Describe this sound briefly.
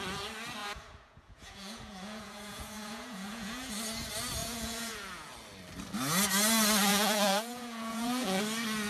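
Dirt bike engine revving up and down as it rides the trail, the pitch rising and falling with the throttle and gears.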